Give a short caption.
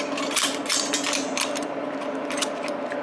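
Scattered light metallic clicks and clinks of a steel piston ring expander being handled and set on a small-engine piston's rings to take one off.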